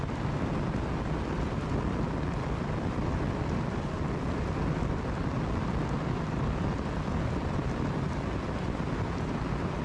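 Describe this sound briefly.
Heavy rain falling steadily, a loud, even, unbroken hiss of rain on surfaces. A faint steady tone hums under it, the buzz that the uploader puts down to a fault in the camera stabilizer.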